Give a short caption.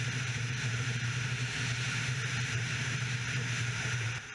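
Polaris 800 two-stroke snowmobile engine pulling hard across the ice.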